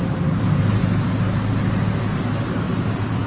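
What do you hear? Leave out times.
Steady low engine hum under an even hiss, with no break or change.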